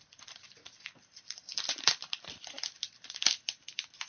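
Foil trading card pack crinkling in the hands, then torn open across the top with a loud rip about four seconds in.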